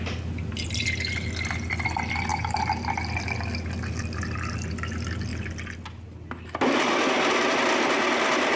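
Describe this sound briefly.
Water poured from a glass jar into the stainless steel base of a moka pot, the pitch of the filling rising as the base fills.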